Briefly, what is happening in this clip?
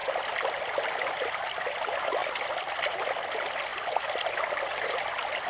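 Shallow stream flowing steadily over a rocky bed, an even trickling and babbling of water.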